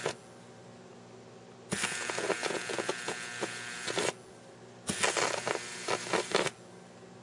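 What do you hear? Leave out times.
Microwave oven transformer and its ballast transformer buzzing under load each time a rectified, smoothed DC arc is drawn with a screwdriver.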